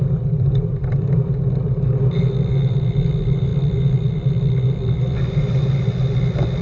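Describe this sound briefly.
Steady wind noise on a bicycle-mounted camera's microphone while riding on a wet road with car traffic alongside.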